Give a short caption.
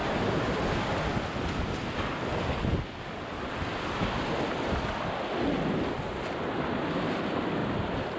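Whitewater rapids rushing and splashing around a kayak, close to the microphone, with wind buffeting the mic.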